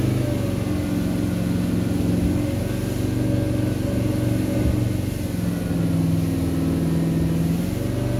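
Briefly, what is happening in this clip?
Outboard motor pushing a small aluminium boat up whitewater rapids.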